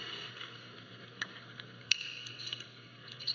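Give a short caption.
Metal carabiners clicking and clinking as a personal tether is clipped into a climbing anchor, with rope and gear rustling. A few sharp clicks stand out.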